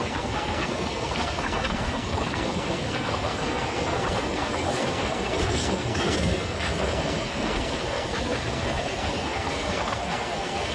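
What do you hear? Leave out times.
Train running through a rock tunnel: a steady rush and rumble of wheels on the rails.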